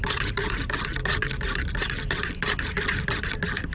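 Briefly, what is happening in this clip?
Instant coffee being made in a stainless steel mug. Powder is shaken in from a sachet, there is a sharp metal clink.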